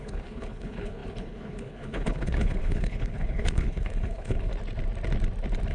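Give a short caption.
Road bike climbing on asphalt with steady tyre and rolling noise and light ticks.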